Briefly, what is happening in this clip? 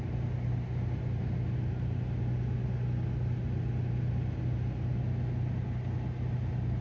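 Steady engine drone and road noise heard from inside a moving coach bus at highway speed, with a strong low hum.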